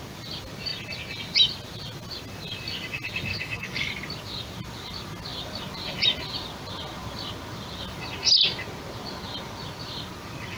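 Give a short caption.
Small birds chirping and twittering.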